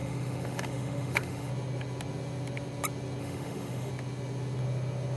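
A steady low hum with faint, scattered clicks.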